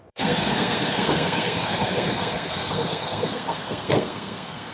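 Steam locomotive standing with steam venting: a loud, steady hiss that starts abruptly and slowly fades. About four seconds in there is a single short knock.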